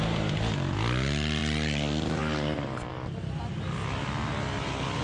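Sport quad (ATV) engine racing on the circuit: it revs up, rising in pitch about a second in, then drops back off about two and a half seconds in.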